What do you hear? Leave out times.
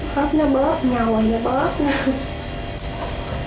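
Hands kneading dough in a stainless steel mixing bowl, with a few sharp clicks against the bowl.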